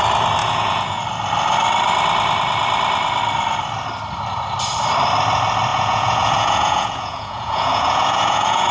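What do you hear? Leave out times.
Radio-controlled MAN tractor unit's sound module playing a simulated diesel truck engine, its pitch rising and falling repeatedly as the truck is driven, with a few short air-brake-like hisses.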